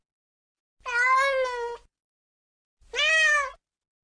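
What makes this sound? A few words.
cat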